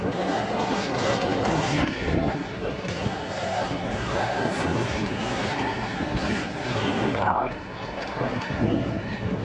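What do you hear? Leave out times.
Wind rushing over the microphone and the whine of a Sur-Ron electric dirt bike's motor. The whine wavers up and down in pitch as the bike speeds up and slows.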